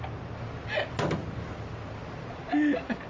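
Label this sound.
laughter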